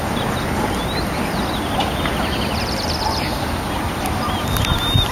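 Outdoor paddock ambience: a steady low background rumble with small birds chirping and trilling faintly, and one soft thud a little after four and a half seconds in.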